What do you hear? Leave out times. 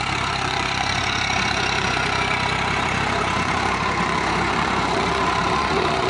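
Tractor diesel engine running steadily under load while it drives a rotary tiller through the soil.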